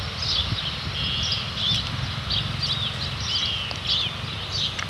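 Small birds chirping, short arched notes repeated over and over, above a steady low rumble.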